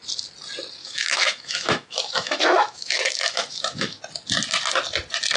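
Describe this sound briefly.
Bubble wrap crinkling and rustling in irregular bursts as it is handled and pulled off a box, with tearing sounds among the crackles.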